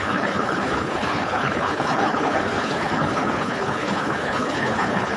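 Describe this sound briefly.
Steel rebar mill machinery running: a loud, steady mechanical noise without let-up.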